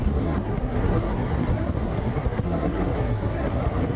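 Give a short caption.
Bass boat outboard motor running steadily at speed, its engine drone blended with dense wind noise buffeting the microphone.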